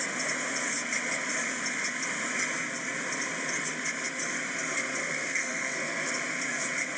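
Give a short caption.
Automatic car-wash dryer blowers running, heard from inside the car cabin as a loud, steady, even rush of noise.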